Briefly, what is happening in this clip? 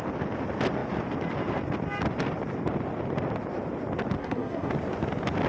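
Wind rushing over the phone's microphone on a moving motorcycle, a steady loud roar with road noise beneath and a few sharp clicks.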